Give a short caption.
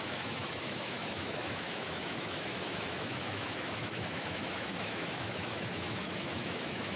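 Rocky stream rushing over boulders in small whitewater cascades, a steady, even rush of water.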